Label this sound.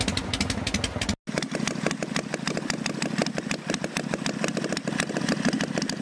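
motorcycle engine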